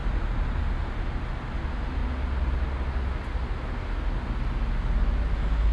cologne, tunnel, trankgasse - koeln, tunnel, trankgasse
verkehr im tunnel, mittags
soundmap nrw: